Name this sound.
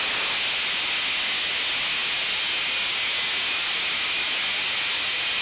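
electric motor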